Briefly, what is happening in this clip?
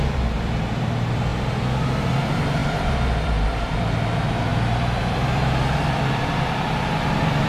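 Toyota Supra's engine running steadily on a chassis dyno.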